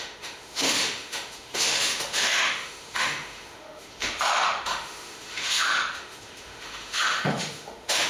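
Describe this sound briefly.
Steel plastering trowel spreading a white set coat of finishing plaster onto a wall.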